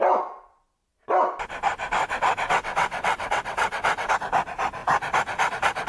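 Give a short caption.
A dog barking.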